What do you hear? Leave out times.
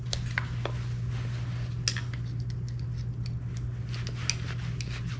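Light, irregular clicks and small scrapes of metal shifter parts being handled while a small piece is screwed onto the shifter, over a steady low hum.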